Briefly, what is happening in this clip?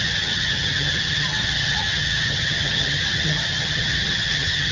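Steady outdoor insect drone, an unbroken high hiss in two pitch bands, over a low rumble.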